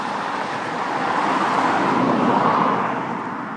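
A car passing by: road noise that swells over about three seconds and then fades away.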